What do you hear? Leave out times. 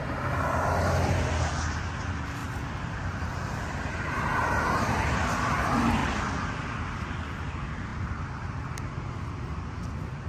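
Road traffic: cars passing one after another along a street, each swelling up and fading away.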